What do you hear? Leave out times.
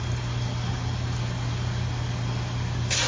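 Water from a hose spray nozzle blasting against the inside of a stainless-steel deep-fryer vat.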